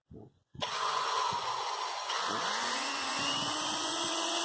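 Old Kosoku 100 V electric drill with a brushed motor switched on about a second in, spinning up with a rising whine and then running steadily at full speed.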